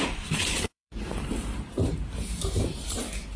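A cardboard box and sheets of coloured paper being handled: rustling and a few soft knocks. The sound cuts out completely for a moment about half a second in.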